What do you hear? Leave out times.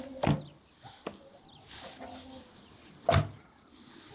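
A few sharp knocks as raw chicken pieces are handled on a steel tray.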